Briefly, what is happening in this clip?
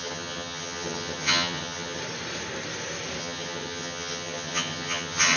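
Metal clicks and clinks of an Allen key and hands working on an embroidery machine's back shaft and bearing collar.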